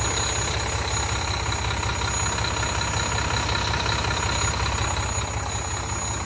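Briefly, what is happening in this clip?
A Volvo semi truck's diesel engine idling steadily, heard close up in the open engine bay, with a fast, even low rumble and a thin high whine over it.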